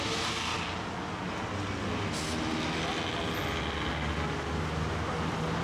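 Steady outdoor urban background noise, a low traffic-like rumble, with faint voices of people talking.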